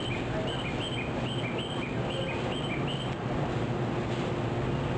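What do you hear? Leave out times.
Steady low hum of a stopped JR 113 series electric train with station background noise.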